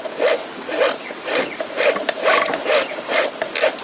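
Toy sewing machine, run by a small electric motor through a friction drive on its handwheel, stitching slowly through fabric: a faint regular clatter about twice a second.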